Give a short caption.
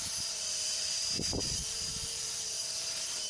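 Esky Belt CP V2 electric radio-controlled helicopter spooling up from the ground.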